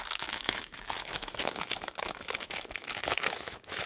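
Clear plastic packaging crinkling and crackling as a plastic sticker folio is pulled out of its wrapper. The crinkling stops just before the end.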